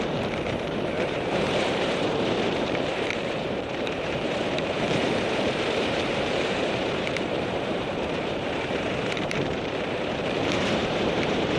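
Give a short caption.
Steady rush of wind on the microphone of a camera riding on a bicycle coasting downhill, mixed with tyre noise on the rough road surface. A few sharp ticks stand out.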